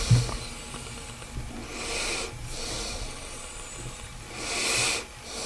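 A person breathing out through the nose close to the microphone: slow, even breaths about every two and a half seconds. A short low knock about half a second in.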